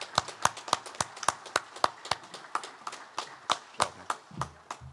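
Applause from a small group of people: separate hand claps, roughly four a second, that die away near the end.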